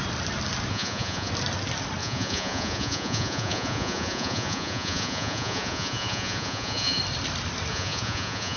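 Steady downpour of rain on a street, an even hiss with many individual drops ticking close by, over a low rumble of passing traffic.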